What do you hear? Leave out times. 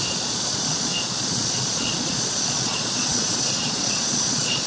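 Steady, dense high buzz of cicadas in the trees.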